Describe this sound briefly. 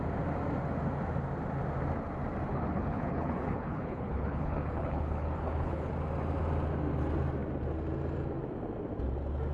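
Bulldozer's diesel engine running hard, its pitch rising and falling as it works.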